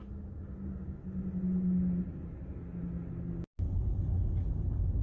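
Low rumble and a steady hum inside a Tesla Model S cabin, broken by a brief dropout about three and a half seconds in. After it comes a deeper, louder rumble of road noise as the car rolls at about 15 mph.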